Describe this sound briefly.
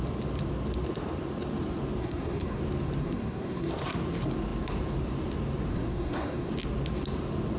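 Small tools on an opened smartphone: scattered light clicks and taps.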